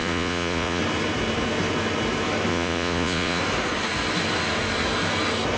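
Drill press running steadily with a bit trimming wood along an MDF template, over a continuous vacuum-like rush from the dust-extraction hose at the bit. The cutting noise brightens about halfway through.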